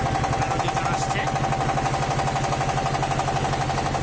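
Boat's diesel engine running steadily, with a fast, even knocking beat and a steady whine above it.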